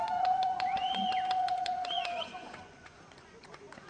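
Paintball markers firing in rapid, irregular pops. Over them, long drawn-out shouts are held for about two and a half seconds, then the shouting stops and the popping carries on more quietly.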